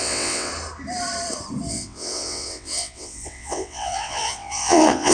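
Wheezy breathing through the nose and short muffled hum-like voice sounds from a boy whose mouth is stuffed with crisps in the Chubby Bunny challenge. The muffled voice grows louder near the end.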